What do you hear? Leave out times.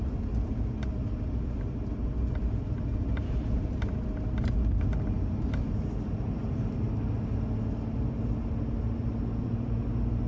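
Pickup truck towing a car-carrier trailer at highway speed: a steady engine drone and road rumble whose pitch shifts slightly as the speed changes.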